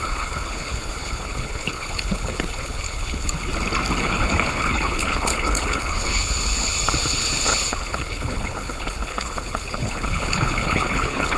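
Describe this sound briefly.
Scuba diver breathing through a regulator, heard underwater.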